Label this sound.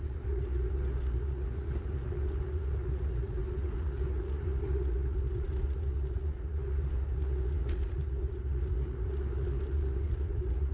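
wind noise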